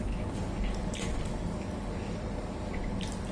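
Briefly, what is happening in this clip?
Fingers mixing and squeezing rice with mashed potato on a stainless steel plate.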